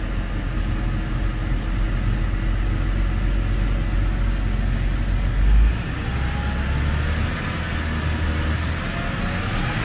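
BMW N52 2.5-litre inline-six idling, heard from inside the cabin, with a brief surge about five and a half seconds in, then revved up with a steadily rising engine note toward about 3000 RPM. The engine has logged misfires on cylinders 1 and 5, but at this speed it does not feel like it is misfiring.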